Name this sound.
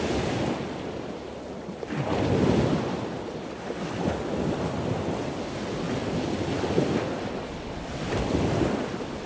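ocean waves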